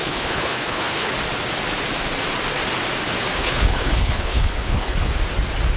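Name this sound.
background noise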